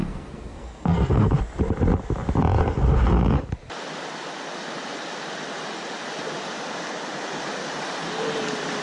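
Irregular low rumbling on the microphone for about three seconds. Then the sound changes suddenly to a steady rush of river water running over a shallow riffle, growing slightly louder toward the end.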